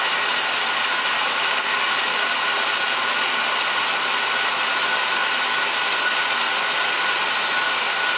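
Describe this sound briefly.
1968 Kenmore top-loading washer agitating a load: the steady hum of its motor and transmission under the slosh of water and clothes in the tub.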